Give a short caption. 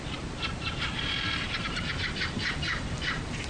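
Young emus peeping.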